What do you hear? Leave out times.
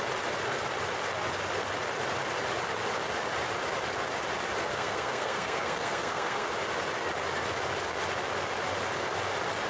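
Heavy rain falling steadily: a morning downpour.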